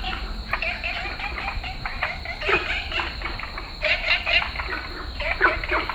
Fuyang Eco Park, Da'an District, Taipei City - Frogs chirping
in the Park, Frogs chirping